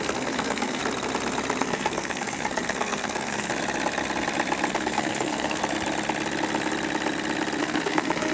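Scale-model four-cylinder, four-stroke diesel engine with a cast-iron block running steadily, a fast, even clatter of firing strokes.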